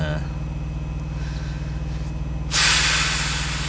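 Steady low hum of an idling truck, then about three seconds in a loud hiss of compressed air being let out, fading over a second or so.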